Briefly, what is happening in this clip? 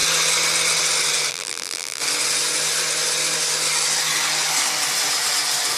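Electric angle grinder running at a steady speed while sanding a wooden board, a steady motor whine under the rasp of the disc on the wood.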